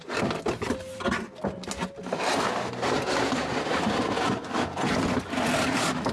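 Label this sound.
cardboard box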